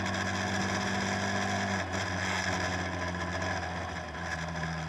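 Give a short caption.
A tour boat's engine running steadily with a low hum, under an even rushing noise that swells and eases.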